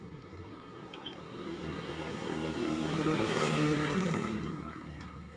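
A motor vehicle passing by: its engine grows louder to a peak about three and a half seconds in, then fades away.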